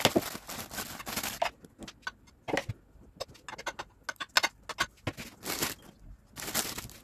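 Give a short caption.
Kitchen handling noises: a metal spoon scraping and clicking against a glass baking dish as cream is spread, in irregular bursts with scattered light clicks.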